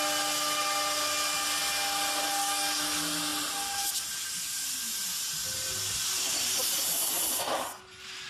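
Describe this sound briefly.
CNC router spindle milling a wooden cabinet door panel: a steady whine over the hiss of the cutter, with a few short knocks.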